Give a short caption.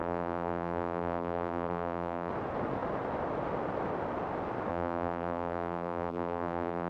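Soft white noise: a steady, even hiss with the high end rolled off, so it sounds muffled rather than sharp, and it does not change.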